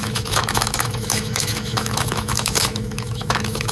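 Clear plastic cellophane sleeve crinkling in the hands as a card is slid out of it: a string of small, irregular crackles.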